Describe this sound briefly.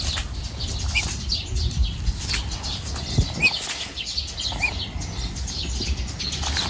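Swan cygnet peeping: a few faint short peeps.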